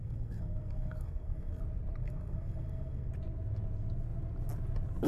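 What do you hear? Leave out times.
Close-miked chewing of a crunchy fried dough stick.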